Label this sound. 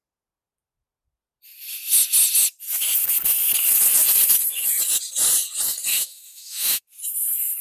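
spray nozzle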